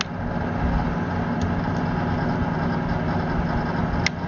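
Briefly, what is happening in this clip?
Alaska Kodiak Stoker Stove III running on rice coal: a steady hum from its motor and fan, with a handful of sharp ticks scattered through it.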